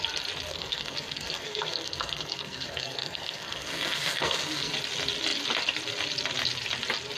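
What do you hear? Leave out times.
Hot oil sizzling steadily around a whole masala-coated stuffed chicken shallow-frying in a pan.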